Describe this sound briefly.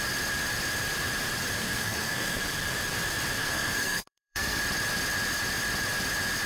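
Clock ticking sped up and stacked so densely that the ticks merge into a loud, continuous harsh noise with steady high whining tones.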